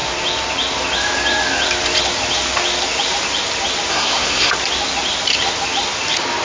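Potato peeling with a Y-shaped vegetable peeler, heard faintly: a few light clicks and scrapes of the blade, clustered a little before the end. Behind it, a steady run of short high chirps, about three a second, with one brief whistle about a second in.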